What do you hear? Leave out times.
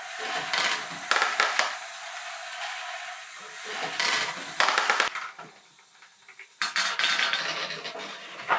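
Small plastic balls rattling and clattering inside a turning LEGO screw lift built from transparent orange STUNTZ curved panels, a dense run of clicks and knocks.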